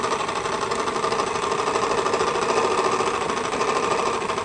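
Clockwork mechanism of an early-1900s oak-cased fly trap running with a faint, steady mechanical whir.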